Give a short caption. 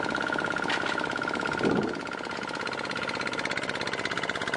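Single-cylinder diesel engine of a two-wheel walking tractor (power tiller) running steadily under load as its steel cage wheels churn through a flooded, muddy paddy, with water and mud splashing.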